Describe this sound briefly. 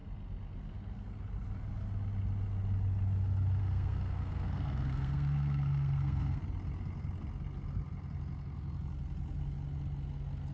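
Ford F-250 Super Duty pickup engine running through its tall exhaust stack. It swells as the truck pulls up.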